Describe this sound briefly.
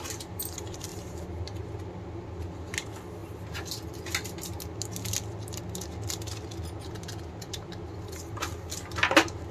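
Plastic candy wrappers crinkling as packets are handled, with scattered clicks and taps of plastic surprise-egg capsules and packets being picked up and set down.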